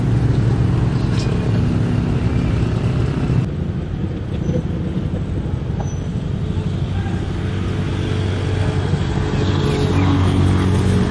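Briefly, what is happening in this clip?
Steady low hum of vehicle engine and traffic noise.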